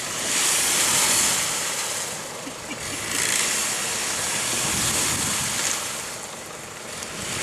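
Jeep Wrangler Unlimited wading slowly through a deep muddy puddle: water churning and sloshing around its wheels in surges that swell and fade every couple of seconds, with the engine running low underneath.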